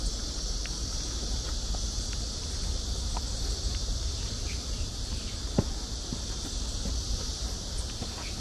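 Steady high-pitched insect chorus in a forest, over a low rumble, with faint scattered ticks of footsteps on a dirt path and one sharper tick a little past halfway.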